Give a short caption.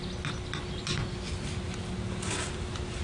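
Light clicks and taps of small metal carburetor parts being handled with gloved hands, scattered through the stretch.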